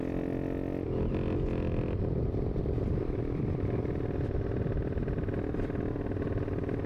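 A bored-up and stroked-up Yamaha Vixion's single-cylinder four-stroke engine running under way, heard from the rider's seat. Its pitch climbs slightly over the first second and the note shifts about two seconds in, then it runs steadily.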